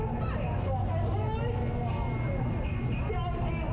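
Crowd hubbub: many voices talking at once over a steady low rumble.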